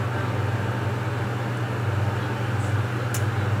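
Electric pedestal fan running: a steady low hum with an even rush of air noise, with a small click about three seconds in.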